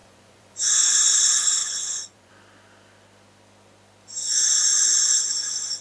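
Breathing through a scuba regulator fitted to a Dräger full-face mask: two rushes of airflow hiss, each about a second and a half long, one about half a second in and one near the end.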